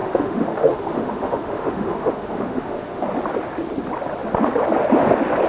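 A hooked salmon thrashing in ankle-deep creek water, a steady run of splashing that grows heavier about four and a half seconds in.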